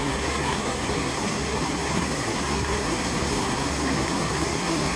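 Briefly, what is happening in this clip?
Idling fire apparatus and ambulances: a steady, loud engine drone that runs without a break.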